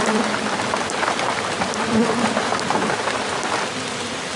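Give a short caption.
Steady hiss of rain.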